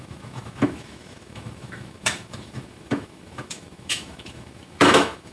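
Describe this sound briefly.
Irregular knocks and clicks of things being handled and set down on a kitchen counter, about six in all.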